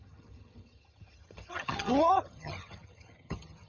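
A mountain bike crash on a dirt trail: a couple of thuds just before the two-second mark, right away followed by short yelping cries from a person, then a single knock later on.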